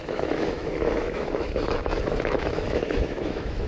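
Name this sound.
bicycle tires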